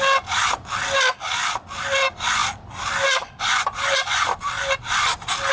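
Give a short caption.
Hacksaw cutting through the sheet-metal shell of a scooter muffler.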